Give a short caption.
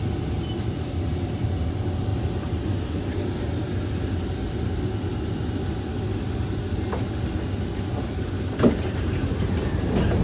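Steady low rumble of a stopped MRT train, a Kawasaki C151, and the busy station around it.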